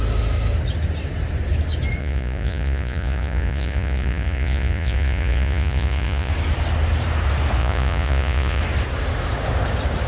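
Outdoor background: a steady low rumble under a soft hiss, with a few faint, short bird chirps.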